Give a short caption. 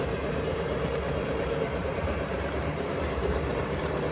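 Lionel O-gauge model train running on three-rail track: a steady rolling rumble of passenger-car wheels on the rails with faint ticking.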